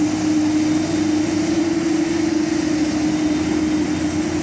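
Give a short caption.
McDonnell Douglas MD-11's three jet engines running at taxi idle: a steady loud roar with a strong, even hum beneath it.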